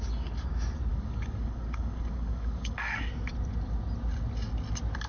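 A person eating cooked crab by hand, with small clicks and a brief slurping suck about three seconds in as meat is drawn from the shell, over a steady low rumble.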